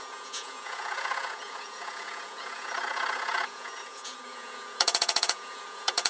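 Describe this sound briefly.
Wood chisel paring and scraping cherry at a joint: short, irregular cutting strokes.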